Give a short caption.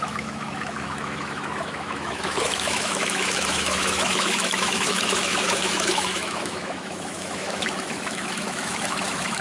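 Water rushing and trickling along the hull of a canoe moving under a 34-lb-thrust electric trolling motor, with a faint steady low hum underneath.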